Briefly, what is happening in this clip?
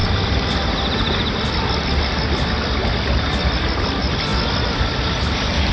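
Shallow river rushing steadily over stones, with faint insect trilling.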